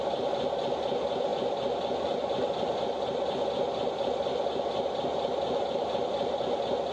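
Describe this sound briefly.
RC model fire trucks pumping water, a steady mechanical drone from their pumps with the hiss of the monitor jets spraying.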